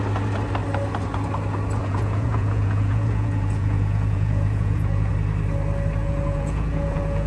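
Heavy diesel engine of earthmoving machinery running steadily at an even speed, with a few faint clicks.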